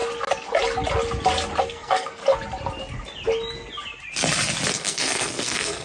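Yogurt and water sloshing and knocking inside an earthenware butter churn being shaken back and forth, about three knocks a second. About four seconds in, liquid poured from the churn's spout splashes onto the ground for about a second and a half.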